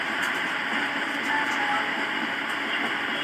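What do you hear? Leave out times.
Steady background noise, an even hiss and rumble with no distinct events.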